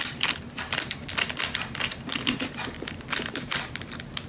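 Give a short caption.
Plastic stickerless 3x3 Rubik's cube being turned by hand through a sequence of face turns, its layers clicking and clacking in quick, irregular strokes.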